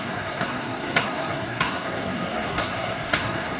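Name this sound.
computer clicks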